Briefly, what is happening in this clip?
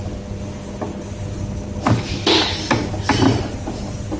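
A handful of faint, scattered clicks and scrapes from a screwdriver turning screws into a Saeco Incanto coffee machine's casing, over a faint steady hum.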